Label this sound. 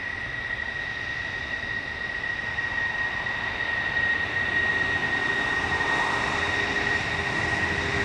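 jet engine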